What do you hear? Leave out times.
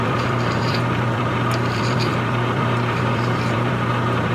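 Metal lathe running with a steady motor hum, a hand file held against a brass rod spinning in its chuck to take a burr off the threaded end.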